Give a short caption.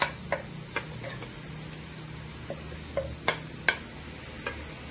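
About fifteen short, sharp clicks and taps at irregular intervals as a spoon and small bowls of spices knock against a pressure cooker while the masalas are tipped in over the mutton, with a low steady hum underneath.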